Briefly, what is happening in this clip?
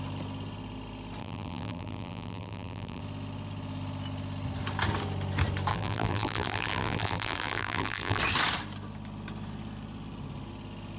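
Yanmar mini excavator's diesel engine running steadily while its bucket tears into a wood-framed garage.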